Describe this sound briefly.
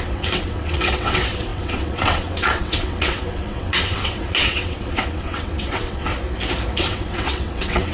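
Chicken frying in a pan.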